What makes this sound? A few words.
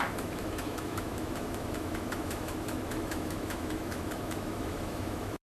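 sieve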